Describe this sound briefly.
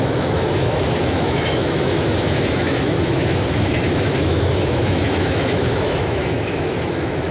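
Bombardier Traxx electric locomotive 386 016 passing close by with a long container freight train.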